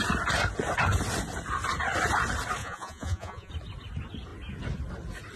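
Bernese Mountain Dog making a few short, sharp sounds, with the strongest about a second in, then quieter.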